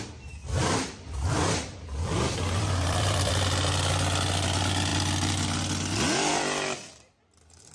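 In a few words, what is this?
truck engine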